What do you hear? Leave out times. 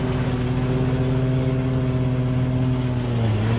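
Large John Deere tractor pulling a forage harvester that chops standing silage crop and blows it into a high-dump wagon, the engines running steadily under load, heard from a truck alongside.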